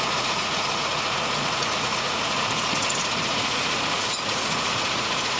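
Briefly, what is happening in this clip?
Diesel engine of an Atlas Copco ROC 642HP crawler drill rig running steadily as the rig moves on its tracks, with a steady high whine over the engine sound.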